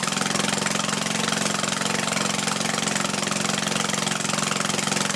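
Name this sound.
lawn mower engine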